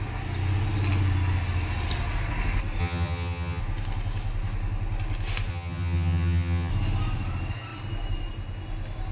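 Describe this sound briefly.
Silver anklet chains clinking and jingling against each other as they are handled.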